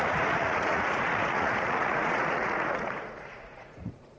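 Large audience applauding, the clapping dying away about three seconds in.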